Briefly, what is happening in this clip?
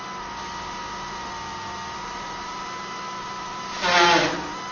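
Steady electrical hum with a thin, even whine.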